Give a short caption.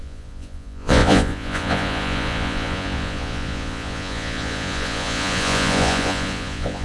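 Stainless stovetop whistling kettle on a gas burner whistling.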